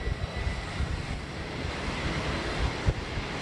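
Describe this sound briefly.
Aircraft engines giving a steady low rumble, with a thin whine above it.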